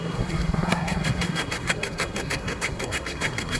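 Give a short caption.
A block of ice is scraped back and forth over the blade of a wooden hand ice-shaver in a fast, even scraping rhythm, over street traffic.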